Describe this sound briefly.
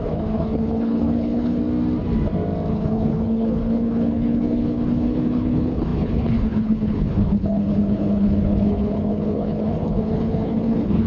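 Opel Manta rally car's engine heard from inside the cabin at full attack: revs climb hard in each gear and drop sharply at every upshift.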